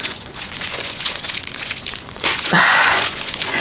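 Clear plastic wrapping crinkling and tearing as fingers pick open a packet of fresh blueberry eye pads. It is faint at first, with a sharp crackle about two and a half seconds in, followed by about a second of louder rustling.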